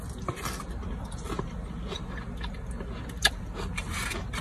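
Close-up chewing and biting into a crispy fried onion ring, with faint crackly crunches and two sharper crunches in the second half.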